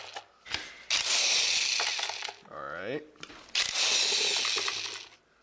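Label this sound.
drill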